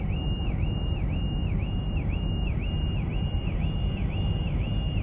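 A car alarm sounding: a high tone that dips down and swings back up about twice a second, repeating steadily. Underneath runs a steady low rumble.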